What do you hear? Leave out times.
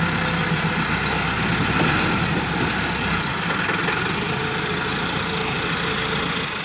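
Diesel farm tractor with a front-end loader, its engine running and working the loader, rising and falling in level as it digs and lifts.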